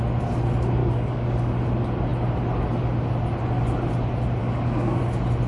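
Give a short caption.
Interior running noise of a Taiwan High Speed Rail train carriage: a steady low hum under an even rumble, with faint scattered ticks.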